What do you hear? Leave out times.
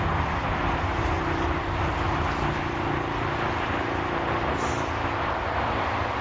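Boeing 787 Dreamliner's GEnx-1B turbofans running at taxi power as the airliner taxies: a steady rushing jet hum over a low rumble.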